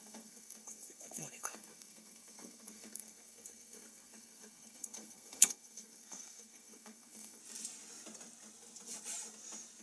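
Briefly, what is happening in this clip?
Kitchen knife and hands working skinned cutlassfish fillets on a plastic cutting board: scattered soft taps, scrapes and knocks of the blade on the board.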